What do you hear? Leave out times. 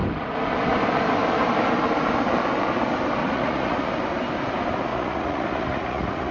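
Westland Sea King helicopter in flight, its twin Rolls-Royce Gnome turbine engines and rotors giving a continuous drone.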